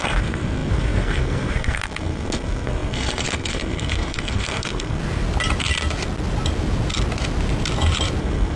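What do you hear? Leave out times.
Light metallic clicks and taps of a small metal pot being handled and set onto a thin wire pot stand, over a steady faint hiss.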